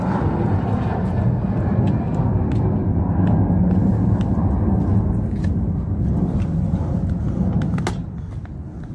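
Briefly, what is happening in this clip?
A Blue Bay Shepherd dog gnawing a raw beef rib, with occasional sharp clicks and crunches of teeth on bone.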